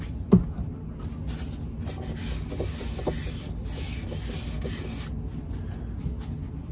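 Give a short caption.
Paper towel rubbed by hand over a turned wooden shaker blank, working in freshly poured finishing oil.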